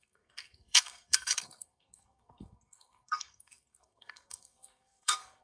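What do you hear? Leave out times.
A plastic spice packet crinkling in several short bursts while it is handled and shaken, with scattered clicks and clinks of a steel spoon and pot.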